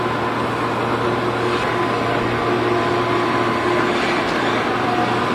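Small engine of a wooden river boat running steadily under way: an even, unbroken drone.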